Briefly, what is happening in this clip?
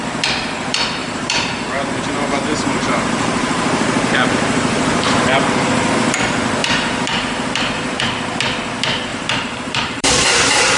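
A hammer strikes a steel bar driven into an Infiniti G35 catalytic converter held in a vise, to break up and knock out the catalyst core.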